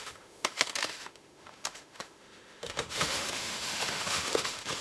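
A few sharp clicks, then from about three seconds in, bubble wrap crinkling and rustling as hands dig through it.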